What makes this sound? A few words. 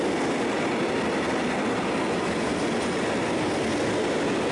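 freight train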